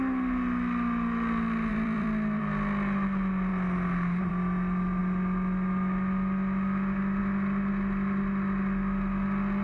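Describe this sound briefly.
Yamaha R6 600 cc inline-four sport-bike engine under race load.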